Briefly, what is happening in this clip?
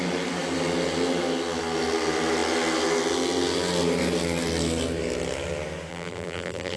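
Speedway motorcycles racing, their single-cylinder methanol engines running flat out in a continuous buzz.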